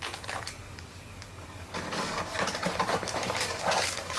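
Plastic packaging crinkling and cardboard rustling as hands rummage inside a box. It starts with a few light clicks, then from about two seconds in comes a denser run of crinkles and clicks.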